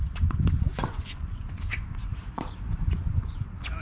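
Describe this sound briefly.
Tennis rally on a hard court.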